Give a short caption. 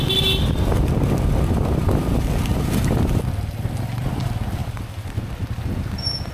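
Riding pillion on a motorcycle taxi: the engine runs under wind rushing over the microphone.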